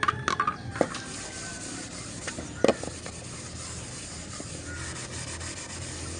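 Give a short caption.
Aluminium cooking pots being scrubbed by hand, a scratchy rubbing in stretches.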